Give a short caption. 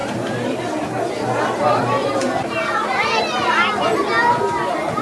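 Children's voices talking and calling out over one another.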